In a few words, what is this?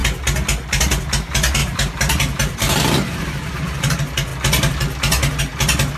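motorcycle engine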